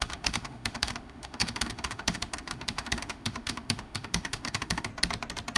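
Fast typing on a computer keyboard: a quick, steady run of key clicks that stops abruptly at the end.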